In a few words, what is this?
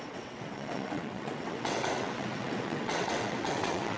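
electric train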